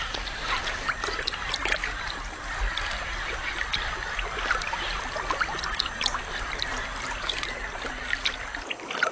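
Water trickling and splashing, with many small scattered ticks and drips.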